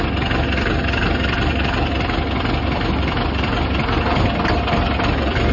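Diesel tractor engine idling steadily with a low, even throb.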